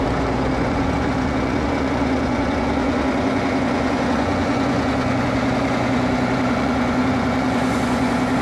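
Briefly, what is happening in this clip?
Big open-exhausted engine of a modified red pulling tractor running steadily.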